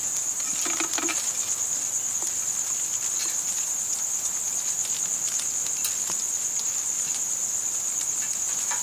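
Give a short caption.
Night insects singing a steady, unbroken high-pitched trill. A few brief louder sounds come through it.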